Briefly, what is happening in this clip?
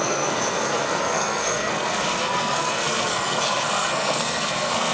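Super Puma helicopter starting up: a turbine whine climbs slowly and steadily in pitch over a steady rushing engine noise as the main rotor begins to turn.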